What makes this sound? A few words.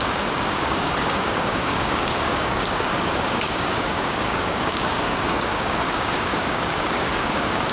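rain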